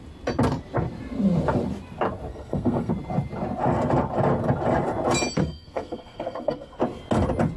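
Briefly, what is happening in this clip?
Nuts being worked off a car's side trim panel with a metal T-handle wrench and gloved hands: irregular clicks, knocks and metal clinks, one briefly ringing, mixed with rustling of the plastic and carpeted trim.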